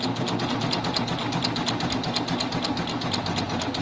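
Serger stitching a cover hem stitch, its needles running at a steady rhythm of about eight stitches a second, starting a moment in.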